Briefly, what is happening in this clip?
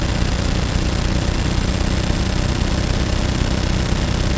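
Automatic gunfire, fired as a rapid, continuous burst.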